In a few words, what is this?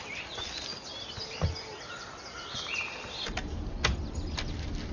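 birds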